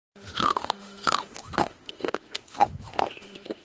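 Close-miked crunchy biting and chewing of a hard, brittle piece, a quick run of sharp crunches one after another.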